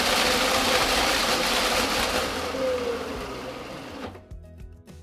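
Food processor motor running at speed, grinding Cheez-It crackers into fine crumbs; it fades and stops about four seconds in.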